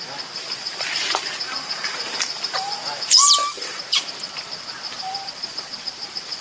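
Outdoor forest ambience: a steady, high, pulsing insect-like trill with a few short, sharp high chirping calls, the loudest about halfway through.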